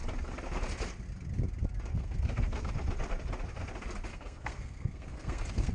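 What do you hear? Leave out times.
Downhill mountain bike clattering down concrete stair steps, with the frame and chain rattling, knocks from the wheels hitting the step edges, and wind rushing over the helmet-mounted camera's microphone. Several harder knocks stand out.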